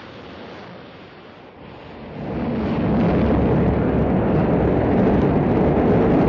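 Rocket engines at launch: a hissing rumble that swells sharply about two seconds in to a loud, steady roar as the rocket lifts off.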